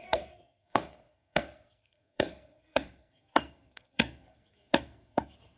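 Heavy butcher's cleaver chopping through mutton ribs on a wooden log block: about ten sharp chops at a steady pace, a little under two a second.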